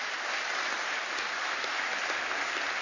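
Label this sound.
applause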